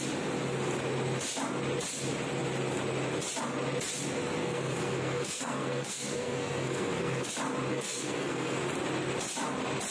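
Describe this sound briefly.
Automatic cello tape making machine running.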